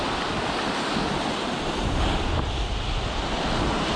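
Strong wind buffeting the microphone, with the wash of waves breaking, a loud, gusty rumble.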